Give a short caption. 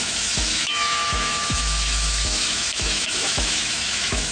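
Onion, carrot and red pepper strips sizzling in oil in a large metal pot as they are sautéed to soften, stirred with a wooden spoon that knocks and scrapes against the pot.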